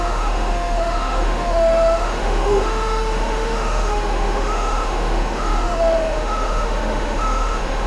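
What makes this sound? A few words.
backup alarm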